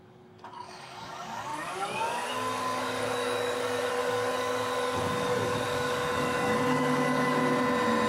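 CNC router spindle spinning up with a rising whine about half a second in, then running steadily at speed with the end mill not yet in the cut, ready for the finishing pass.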